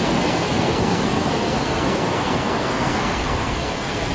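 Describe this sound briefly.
Ocean surf breaking and washing onto a sandy beach.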